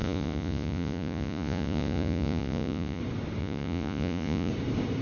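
Ex-JR 205-series KRL electric commuter train running past close alongside the platform: a steady, loud noise of wheels on rails and running gear.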